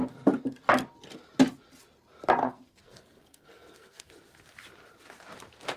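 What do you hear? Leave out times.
Objects being handled and rummaged through in a small wooden room.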